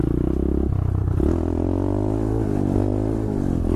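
2015 SSR 125cc pit bike's single-cylinder four-stroke engine running as it is ridden. The engine is steady at first, then its pitch rises and falls with throttle changes from about a second in.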